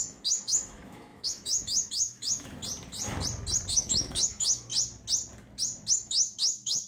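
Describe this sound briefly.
Young Gouldian finch begging for food.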